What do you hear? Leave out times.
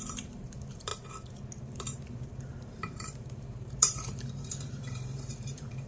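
A metal spoon clinking and scraping against a plate again and again as the last instant noodles are scooped up and eaten, with some chewing between the clinks.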